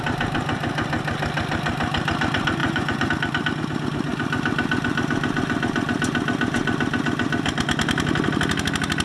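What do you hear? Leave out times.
Two-wheel walking tractor's single-cylinder diesel engine running under load while hauling a loaded trailer, a fast, even beat of firing pulses.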